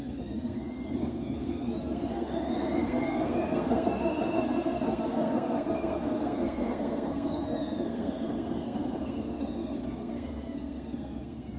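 Hotpoint washing machine's brushed universal motor, fed from a variac, speeding up with a rising whine over about five seconds, then slowing again as the whine falls. Under it runs a steady rumble from the machine, whose bearings are very bad.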